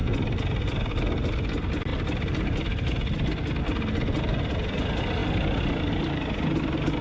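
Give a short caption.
Dirt bike engine running under varying throttle while being ridden.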